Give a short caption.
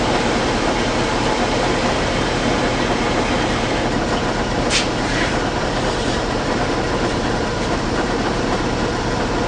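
Vertical milling machine running, a roughing end mill squaring up a metal exhaust-manifold spacer held in the vise: a steady machine hum with a few sharp clicks.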